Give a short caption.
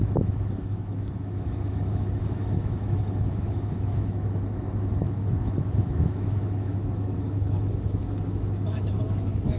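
Steady low hum of a running engine, with faint voices in the background.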